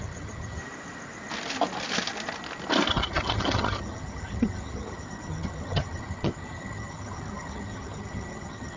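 Rummaging in a portable cooler box to take out a drink can: a couple of seconds of crackling and rattling, then a few separate sharp knocks as the can and lid are handled. A faint steady high-pitched tone sits underneath.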